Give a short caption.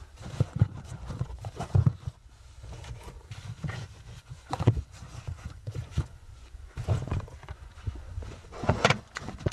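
Shoes being picked up and set down on a closet shelf: a run of irregular knocks, thuds and rustles, with handling of the camera.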